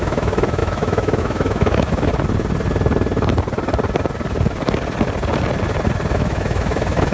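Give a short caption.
Helicopter rotor and engine heard from inside the cabin in flight: a loud, steady drone throughout.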